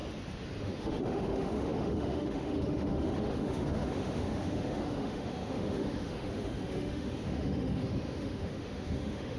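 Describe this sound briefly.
Rolling thunder from a nearby lightning storm.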